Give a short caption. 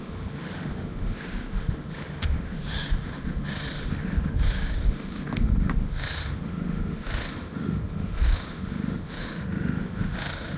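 Brown tabby stray cat purring steadily as it is stroked, a purr of contentment at being petted.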